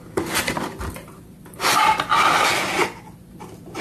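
Cardboard toy box and its plastic-wrapped card insert being handled as the box is opened: a few short scrapes of cardboard flaps and one longer rustle about two seconds in.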